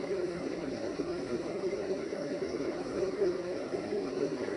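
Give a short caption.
Electric locomotive running with a steady hum at a station.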